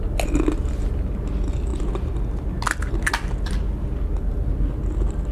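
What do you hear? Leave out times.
Crisp fuchka (panipuri) shells crunching and cracking as they are chewed and broken open by hand.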